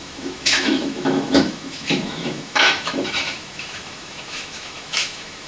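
Handling clicks and knocks from an air freshener's plastic housing as the battery contacts and wires are worked out of it: a run of short sharp clicks, the sharpest about three seconds in, then fewer with one more near the end.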